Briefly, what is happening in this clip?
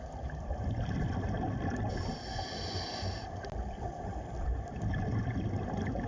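Scuba diver breathing through a regulator, heard underwater.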